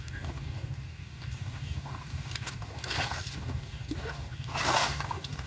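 Hands sloshing and splashing in shallow muddy water, with two louder splashes about two and a half and four and a half seconds in, the second the loudest.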